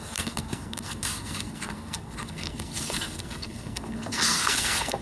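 Soft rustling and light clicks of a paper picture book being handled, with a page being turned about four seconds in.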